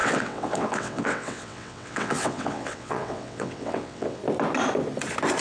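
A rubber fuel hose being fed through a generator's engine compartment by hand: irregular rubbing and scraping with scattered light clicks and knocks as the hose and hands brush against the plastic housing and engine parts.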